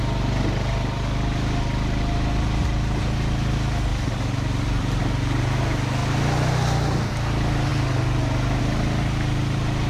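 Honda Rancher 420 ATV's single-cylinder four-stroke engine running steadily while being ridden, the revs rising briefly partway through.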